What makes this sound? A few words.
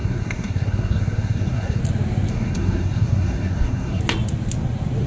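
pliers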